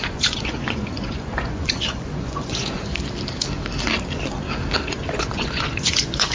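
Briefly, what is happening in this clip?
A person chewing and biting fried chicken, with many short, sharp mouth clicks and bites.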